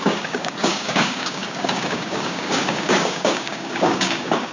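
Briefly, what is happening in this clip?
Large hailstones hitting the building and the ground in a continuous, irregular clatter of sharp cracks and thuds over a steady hiss.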